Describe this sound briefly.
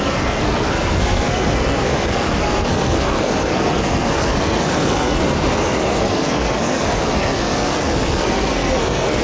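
Steady wash and hiss of small waves breaking and running up a sandy shore, with no distinct single events.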